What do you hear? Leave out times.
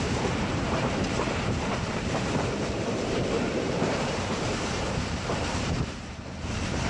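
Passenger train running along the track: a steady, loud rumble of the coaches' wheels on the rails, with wind noise on the microphone and about five brief dips in loudness.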